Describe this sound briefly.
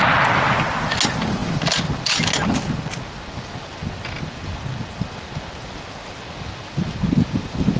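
Three shots from a Gewehr 98 bolt-action rifle in 8x57mm Mauser.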